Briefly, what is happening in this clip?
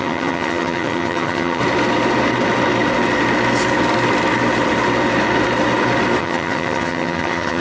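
Wood lathe running steadily, its motor whining at a constant speed. A snakewood pen barrel spins on it while being hand-sanded with fine abrasive paper.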